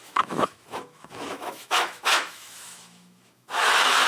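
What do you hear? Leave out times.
Parts of a large-format wet plate holder rubbing and scraping as a panel is slid and seated in it, with a few short knocks.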